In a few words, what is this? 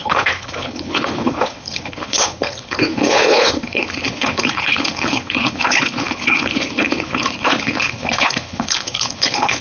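eating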